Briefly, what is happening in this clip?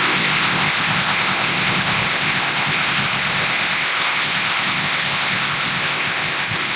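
Heavy rain pouring steadily on a flooded street.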